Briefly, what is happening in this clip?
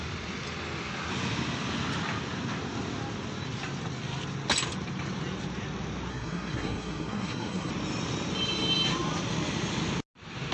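Steady road traffic and engine noise.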